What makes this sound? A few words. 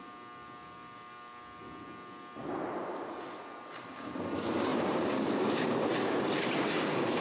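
curling stone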